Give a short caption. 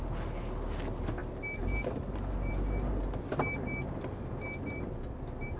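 HGV diesel engine running low inside the cab as the lorry creeps round.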